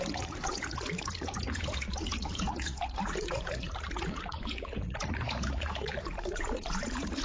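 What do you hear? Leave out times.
A small brush scrubbing in the fader slots of a MIDI controller's panel, a continuous rubbing, rustling scrape mixed with handling noise.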